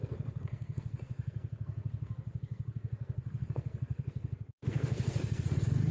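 Motorcycle engine running at low speed with a fast, even throb. About four and a half seconds in, the sound cuts out for a moment, then comes back louder and rougher.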